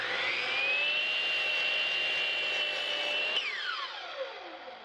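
DeWalt 12-inch miter saw with a Diablo 44-tooth carbide blade spinning up with a rising whine and cutting through a 2x4. After about three and a half seconds the trigger is let go and the blade winds down with a falling whine.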